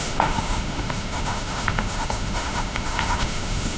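Pencil writing a short word on workbook paper: a run of faint, short scratching strokes.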